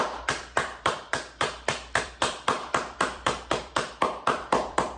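One person clapping their hands steadily and quickly, about three to four claps a second.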